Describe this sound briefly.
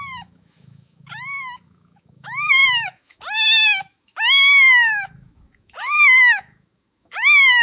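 A very young kitten mewing over and over, about twenty high, thin mews that each rise and fall in pitch.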